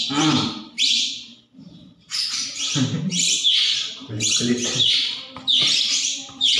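Pet parakeets, a budgerigar and an Indian ringneck, chirping and squawking in short sharp calls every half second to a second, with a brief lull about one and a half seconds in. A short loud knock comes near the end.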